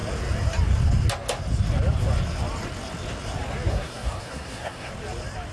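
Indistinct voices over a steady low rumble, with two sharp clicks a little over half a second in.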